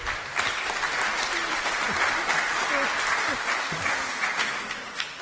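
Audience applauding at the end of a talk, the clapping steady for about four seconds and then dying away.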